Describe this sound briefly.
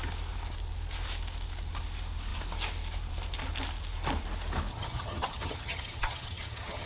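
Wet chenille wash mitt scrubbing soapy foam over the front bumper of a 1984 Porsche 944, the suds giving off irregular small crackles and wet clicks over a steady low hum.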